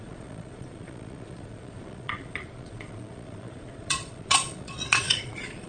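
Metal cutlery clinking against a ceramic bowl while salad is scooped out: two faint clinks a little past two seconds in, then a cluster of louder clinks about four to five and a half seconds in.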